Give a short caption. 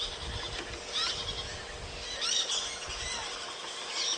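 Wild birds chirping and calling, short repeated whistles and sweeping notes over a faint steady hum.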